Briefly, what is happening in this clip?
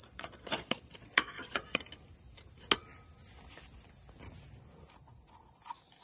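Steady high-pitched insect chorus, with scattered clicks and a few sharp clatters of metal cookware being handled.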